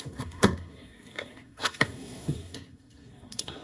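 Scattered light clicks and taps of hands handling a plastic light bar, its mounting stand and cable, about half a dozen small knocks spread through a quiet stretch.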